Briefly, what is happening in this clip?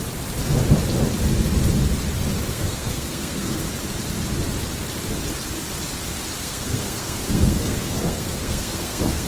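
Thunder rolling several times over steady rain.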